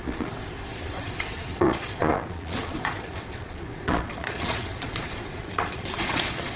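Sharp knocks and clatter of a small clear plastic cup being handled and knocked against a kitchen counter: two loud knocks close together about two seconds in, then two more spaced out.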